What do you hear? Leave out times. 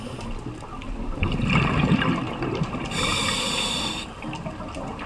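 A diver's air heard underwater.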